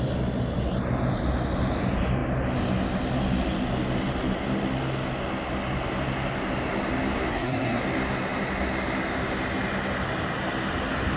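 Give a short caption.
Bombardier Dash 8 Q400's two Pratt & Whitney PW150A turboprop engines running at taxi power.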